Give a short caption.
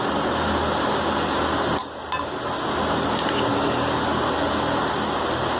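A metal ladle scraping and clinking against a pressure cooker and a steel bowl while cooked upma is scooped out, giving a few sharp clinks over a steady background hiss.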